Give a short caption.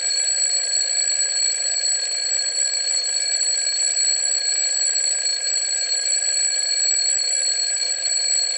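Analogue alarm clock bell ringing.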